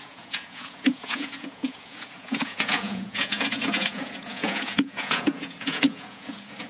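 A sheep shuffling through a wire-panel handling chute: irregular knocks and rattles of hooves and metal panels, with wool rubbing against the mesh.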